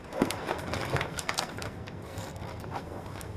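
A large hardcover picture book being handled and closed: a quick run of paper rustles and crinkles from about half a second to one and a half seconds in, then fainter handling.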